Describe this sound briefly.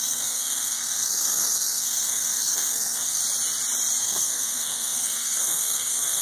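McCulloch MC1275 steam cleaner jetting steam through its floor nozzle onto ceramic tile: a steady, high-pitched hiss.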